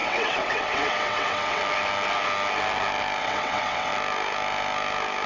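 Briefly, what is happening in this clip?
CB radio receiver hissing with band static between transmissions, with several steady whistling tones and faint, wavering distant voices buried in the noise. The S-meter sits near S1: only weak DX signals are coming in.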